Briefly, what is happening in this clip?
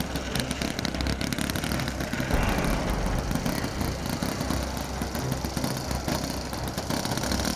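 Small model-airplane engine of an RC Piper Pawnee running at idle while the model taxis on the ground.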